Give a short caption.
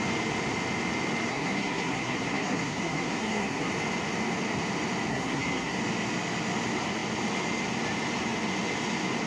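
JCB backhoe loader's diesel engine running steadily.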